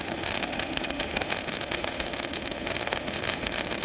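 Stick (MMA) welding arc crackling and hissing steadily with a 3.25 mm coated electrode, powered by a Dedra DESI200 inverter welder whose current is being turned down during the weld.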